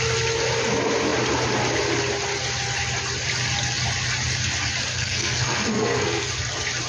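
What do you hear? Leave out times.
Steady rushing outdoor hiss, with a faint thin whine that comes and goes and drifts slightly in pitch: the electric motor of a distant Sky Surfer X8 plus RC plane.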